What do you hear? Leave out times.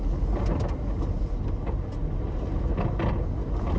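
Daihatsu Hijet kei truck in four-wheel drive driving over a gravel riverbed, heard from inside the cab: engine running under a rumble of tyres on loose stones with many small knocks and rattles.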